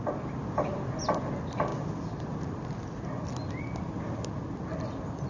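Outdoor background with an animal call of four short notes about half a second apart, each dropping in pitch, followed by scattered faint high bird chirps.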